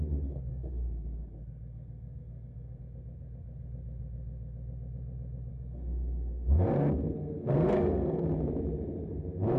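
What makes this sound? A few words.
car engine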